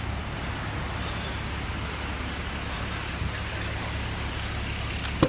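A car engine idling steadily with a low hum, and two sharp clicks near the end.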